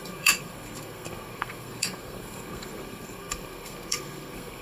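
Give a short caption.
Metal spoon clinking against a small glass bowl while stirring tuna and mayonnaise.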